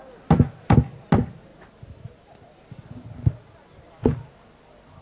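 Three sharp knocks in quick succession about half a second in, then two more a few seconds later.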